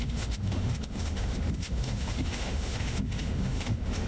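Steady low rumble of a car idling, heard from inside the cabin, with paper and foil food wrapping crinkling a few times as it is handled and opened.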